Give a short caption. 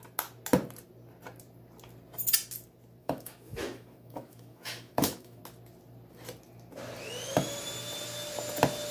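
Fingers scratching, tapping and picking at the tuck tab of a cardboard box in irregular clicks.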